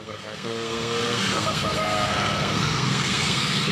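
Busy street traffic, mostly motorcycles and cars passing, fading in over the first second and then steady.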